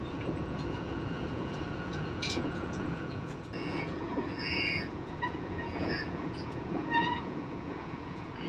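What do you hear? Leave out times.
Passenger train running, heard from inside the carriage: a steady rumble of wheels on the track.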